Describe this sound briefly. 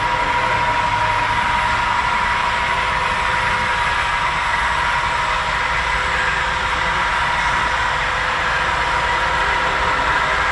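Sound decoders in HO scale model diesel locomotives running steadily, a continuous engine drone with a steady whine.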